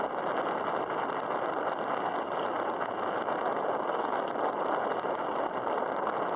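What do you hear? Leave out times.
Steady rushing noise of wind and choppy open water around a kayak, with no distinct paddle strokes or engine note.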